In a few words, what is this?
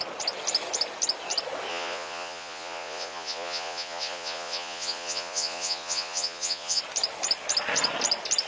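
bird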